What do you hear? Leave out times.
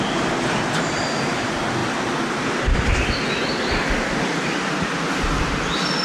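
Steady rush of river water falling.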